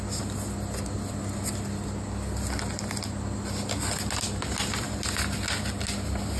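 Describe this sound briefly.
Rustling and crinkling of the thin protective wrap being peeled and handled on a new MacBook Pro, mixed with small taps and clicks of fingers on the aluminium case.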